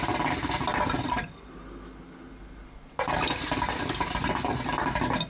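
HookahMerce Blessed Black Forest hookah bubbling with no diffuser fitted: full, hearty bubbling as smoke is drawn through the water, in two pulls. The first ends shortly before one and a half seconds in, and the second starts after a short pause about three seconds in.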